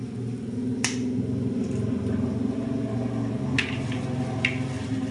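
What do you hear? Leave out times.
Eggs being cracked open against a metal spoon over a bowl.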